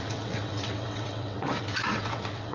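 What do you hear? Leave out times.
A wooden spoon stirring chunks of chicken and vegetables in a thick sauce in a large aluminium pot, knocking and scraping against the pot's side in irregular clacks. A steady low hum runs underneath.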